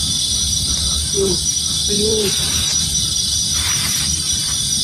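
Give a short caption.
Night insect chorus: crickets trilling in a steady, high, even drone.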